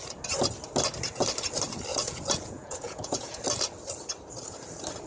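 Wire whisk stirring dry ingredients (flour, baking soda and baking powder) in a stainless steel mixing bowl, breaking up lumps. Its wires scrape and tick against the metal in irregular strokes, about two a second.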